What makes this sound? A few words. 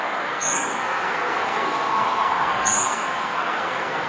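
flowerpecker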